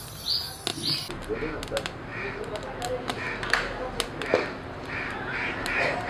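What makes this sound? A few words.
wood fire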